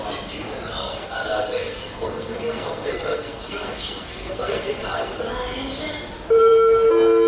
berlin, am treptower park: kaufhaus - the city, the country & me: department store
short soundwalk through a department store: department store news, sound of refrigerators, visitors, advertising announcements, department store wheather report
the city, the country & me: june 4, 2011
4 June, 16:00